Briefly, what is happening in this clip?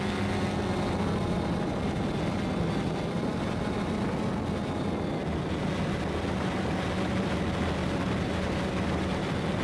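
Drone's motors and propellers whining steadily, heard from the drone's own onboard camera.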